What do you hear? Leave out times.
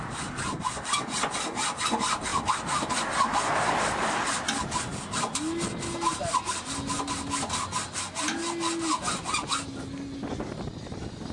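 Hacksaw sawing through the metal chest rail of a horse float in fast, continuous strokes.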